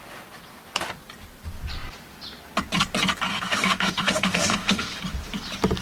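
Wire whisk clicking and scraping against a stainless steel mixing bowl as water is poured into flour, mixing pancake batter. A single knock comes about a second in, and the quick irregular clicks of the whisk start a little before halfway.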